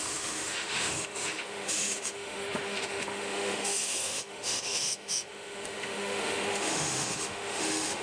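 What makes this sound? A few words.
wood lathe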